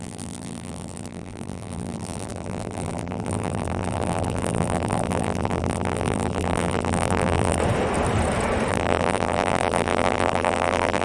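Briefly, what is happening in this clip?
Gauge 1 model train, a 10mm-scale Stanier Coronation Pacific with a rake of coaches, rolling along garden track: a steady rumble of wheels on rail that grows louder as it comes near.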